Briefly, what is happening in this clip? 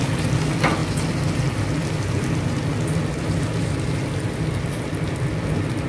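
Stir-fried noodles and vegetables sizzling in a wok: a steady crackling hiss over a low hum.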